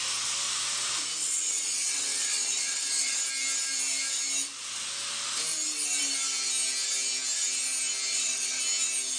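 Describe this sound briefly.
Angle grinder spinning up and grinding a bevel onto the bottom edge of a steel snow blower scraper blade.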